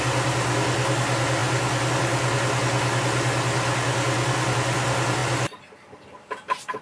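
Electric fan running on a homemade foam-box air cooler: a steady motor hum with rushing air that cuts off abruptly about two thirds of the way through, followed by quiet with a few faint clicks.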